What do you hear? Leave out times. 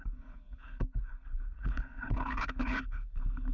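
Steady low road and engine rumble inside the cabin of a moving passenger van.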